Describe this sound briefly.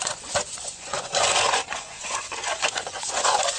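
A knife chipping and scraping at the ice around the rim of an ice-fishing hole, widening it: irregular sharp clicks and crunches of breaking ice and slush.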